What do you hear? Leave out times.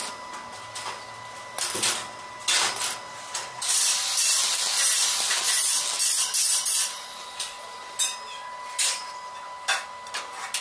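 Stick (arc) welding: the electrode arc crackling and spitting in short tack welds on square steel tubing.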